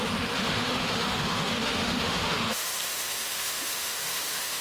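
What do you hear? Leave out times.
Small waterfall pouring onto rocks.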